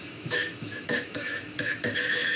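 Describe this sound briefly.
A spatula stirring a thin liquid sauce in a nonstick frying pan, with repeated scrapes and light knocks against the pan.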